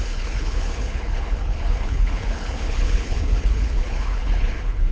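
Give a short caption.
Jeep driving slowly on a wet sandy trail.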